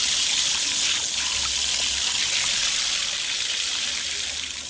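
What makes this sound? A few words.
water tap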